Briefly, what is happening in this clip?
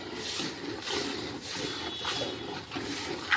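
Cow being milked.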